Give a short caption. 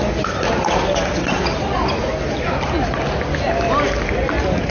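Pickleball rally: paddles striking a hard plastic pickleball in a quick series of sharp pocks.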